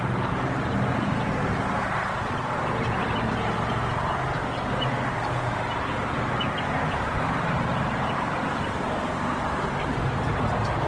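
Steady background noise with faint, scattered short high chirps, and a few faint clicks near the end.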